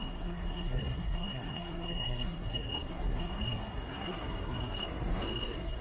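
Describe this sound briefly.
Street ambience: a steady low rumble with a constant high-pitched whine held throughout.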